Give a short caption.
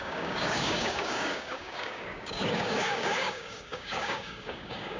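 Electric RC monster truck, an Arrma Kraton V2 with a Hobbywing Max6 brushless system, driving hard on asphalt and grass: the motor whine rises and falls with the throttle over tyre noise, with several sharp knocks from landings or hits.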